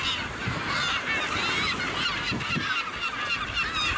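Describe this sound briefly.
Seabird colony calling: many birds giving short calls at once in a dense, overlapping chorus that never pauses.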